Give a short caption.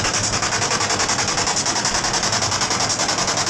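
Ghost-hunting spirit box sweeping through radio stations: a steady hiss of radio static chopped into a fast, even pulse.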